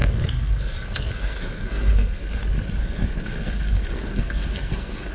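Wind noise on the microphone of a camera riding along on a mountain bike moving down a dirt singletrack, with scattered small clicks and rattles from the bike and its tyres on the trail.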